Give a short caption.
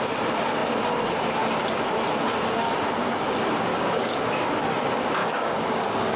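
Seafood sizzling on a hot grill, a steady hiss with scattered crackling pops.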